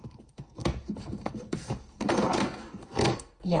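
Clear plastic storage boxes scraping and clattering against each other as one is pulled from the middle of a stack, with a louder clatter about two seconds in and again near three seconds as the boxes above it drop down.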